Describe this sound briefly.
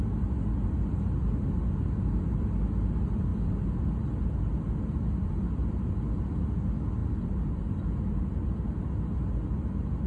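Jet airliner cabin noise in flight: a steady drone of engines and rushing air heard from a window seat, heaviest in the low range.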